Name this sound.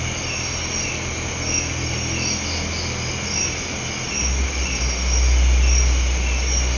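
insect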